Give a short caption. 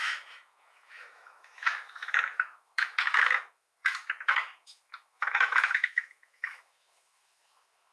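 Plastic clicks, taps and short scrapes from a mechanical keyboard's casing being handled and turned over in gloved hands. The sounds come in irregular clusters.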